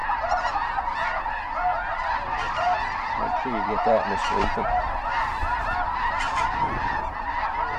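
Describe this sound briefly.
A huge flock of snow geese calling overhead: a continuous din of many overlapping honks.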